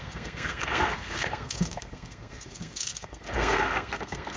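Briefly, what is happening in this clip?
Bonsai wire being coiled up a larch trunk while the potted tree is turned.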